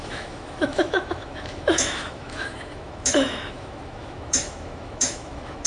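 A woman's scattered, quiet vocal sounds: a few brief murmured syllables, then three or four short breathy puffs spaced under a second apart near the end.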